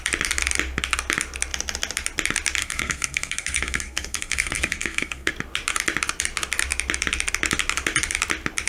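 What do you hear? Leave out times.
Steady, fast typing on a 65% mechanical keyboard with BBN Tactile switches and PBT keycaps.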